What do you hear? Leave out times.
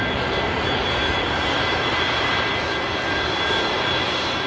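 Boeing 737-200's Pratt & Whitney JT8D turbofans running at idle as the jet taxis in: a steady rush of jet noise with several high-pitched whining tones over it.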